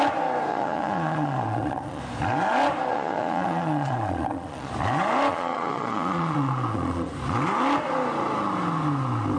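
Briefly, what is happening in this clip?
BMW X5 M Competition's twin-turbo V8 revved repeatedly through a Fi Exhaust valvetronic exhaust with its valves open.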